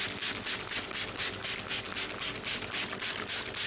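Pastry brush swept rapidly back and forth over a sheet of puff pastry, egg-washing it: a fast, even scratchy brushing of about five strokes a second.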